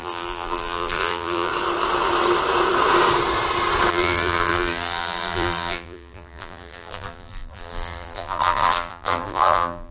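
Ryobi cordless drill with a ceramic-and-tile bit boring into shower wall tile, the motor running steadily for about six seconds and then stopping. A few light knocks and clicks follow.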